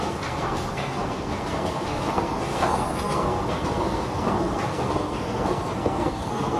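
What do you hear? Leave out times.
Long metro-station escalator running under a rider: a steady mechanical rumble with a few light clicks from the moving steps.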